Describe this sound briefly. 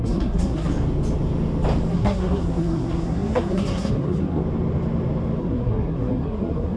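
Mercedes-Benz O 530 Citaro city bus engine running at a steady, unchanging note.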